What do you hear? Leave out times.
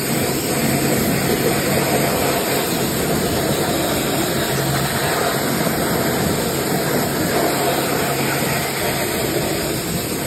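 Pressure washer running, its jet spraying water onto a car's alloy wheel.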